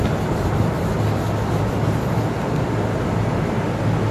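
A hand rubbing a wipe over a laminated grid sheet, erasing marker writing, over a steady low hum.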